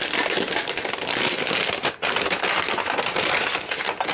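Gift-wrapping paper crinkling and rustling in a busy run of crackles as it is handled and worked loose from a box, with a short pause about two seconds in.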